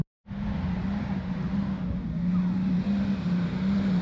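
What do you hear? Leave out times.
Engine of an off-road 4x4 revving hard under load.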